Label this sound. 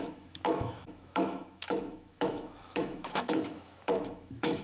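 axe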